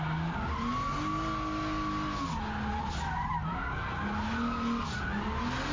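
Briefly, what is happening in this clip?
BMW E46 drift car heard from inside the cabin, its engine revving up and down over and over while the tyres skid and squeal through drifted corners.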